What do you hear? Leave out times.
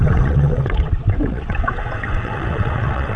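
Scuba breathing through a demand regulator heard underwater.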